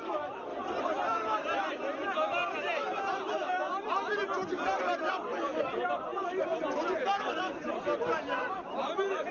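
A crowd of angry football supporters at close range, many men talking and shouting over one another without a break.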